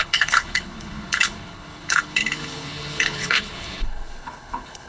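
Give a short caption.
Irregular small clinks and taps of metal espresso tools, as ground coffee is scooped from a tin into a stainless dosing cup on a kitchen scale.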